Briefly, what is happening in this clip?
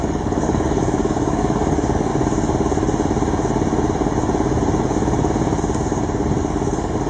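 A large engine running steadily at an even speed, with no revving.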